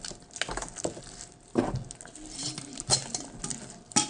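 Homemade slime being squeezed and kneaded by hand, making irregular clicks and squelches.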